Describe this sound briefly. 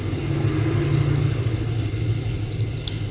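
A thin stream of herbal syrup trickling through a stainless mesh strainer into a glass jar, with scattered light drips and splashes. A steady low hum runs underneath.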